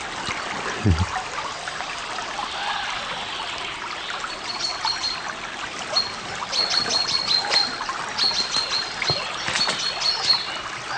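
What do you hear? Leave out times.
Small taiga river running and trickling steadily over stones.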